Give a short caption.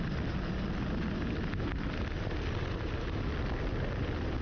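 Wind rushing over a handlebar-mounted camera's microphone together with mountain-bike tyres rolling over a gravel forest road, a steady loud rumble.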